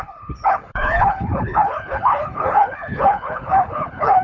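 A team of harnessed sled dogs barking and yipping all at once, a dense, overlapping chorus that thickens about a second in: the excited clamour of sled dogs eager to run.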